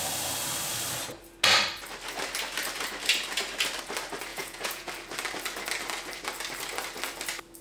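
Kitchen tap running water into a plastic shaker bottle for about two seconds, then the shaker bottle of protein shake being shaken hard for about six seconds: a fast, dense rattling that stops near the end.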